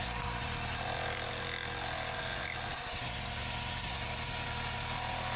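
Small metal lathe turning the welded steel receiver of a Page-Lewis Model D .22 rifle: the spindle running with the cutting tool taking a pass, giving a steady hissing machining noise. It drops a little in loudness about one and a half seconds in.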